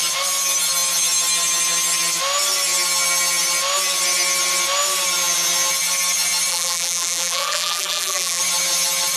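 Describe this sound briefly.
Handheld angle grinder with a grinding wheel sharpening the edge of a steel lawnmower blade clamped in a vise: a steady high whine that dips slightly each time the wheel bears on the metal.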